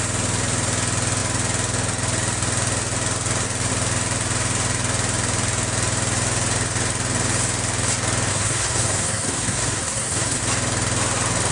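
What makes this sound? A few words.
pressure washer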